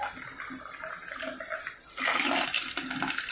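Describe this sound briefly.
Greens and water boiling in a clay pot: a faint, steady bubbling hiss.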